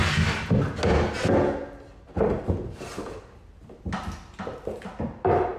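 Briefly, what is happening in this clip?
Crown molding being handled and knocked into place against the ceiling.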